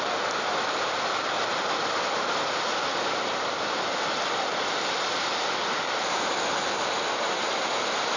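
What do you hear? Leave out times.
Surf and breaking waves: a steady rush of sea water.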